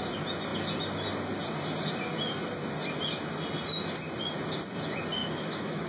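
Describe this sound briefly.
Small birds chirping over and over, short high chirps and quick whistles over a steady background hiss.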